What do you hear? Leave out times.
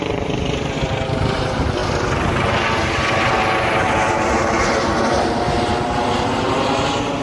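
An airplane passing low overhead.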